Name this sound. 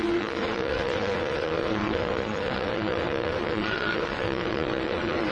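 ship whistle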